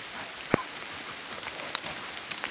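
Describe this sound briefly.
Steady rain falling on the leaves and undergrowth of a woodland, a constant hiss with scattered sharp taps.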